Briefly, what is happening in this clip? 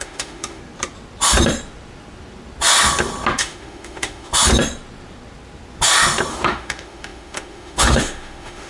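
Bench-mounted pneumatic squeezer with dimple dies pressing dimples into the rivet holes of an aluminium flap part.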